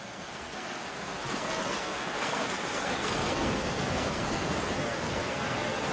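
Rushing sound of waves breaking, fading in and swelling steadily louder.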